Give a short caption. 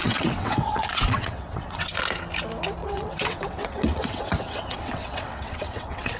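Doberman eating raw food from a stainless steel bowl: irregular wet chewing, licking and crunching, with the metal bowl knocking on the deck.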